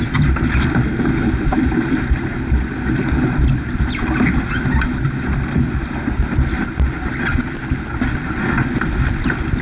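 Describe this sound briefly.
Water rushing along the hull of a Farr 280 racing sailboat under sail, with wind buffeting the microphone.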